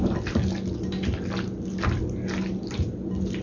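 Wooden spoon stirring mayonnaise-dressed potato salad in a glass bowl: soft wet squelches and light scrapes, several a second and unevenly spaced, over a low steady hum.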